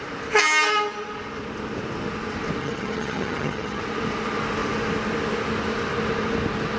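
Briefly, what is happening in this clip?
Electric locomotive hauling a train slowly through the station, its machinery giving a steady hum over the rolling noise.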